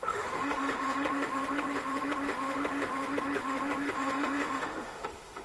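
Motorcycle's electric starter cranking the engine in an even rhythm of about four pulses a second for nearly five seconds, stopping without the engine catching: the broken-down bike refuses to start.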